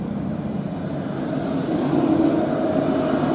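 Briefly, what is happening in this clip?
Alstom Citadis 402 tram passing by.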